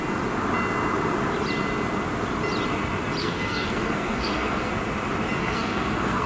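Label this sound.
bird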